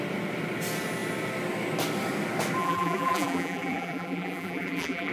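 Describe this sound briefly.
Automatic tunnel car wash running: cloth mitter curtains swishing over a foam-covered car, with water spraying and a steady machinery drone.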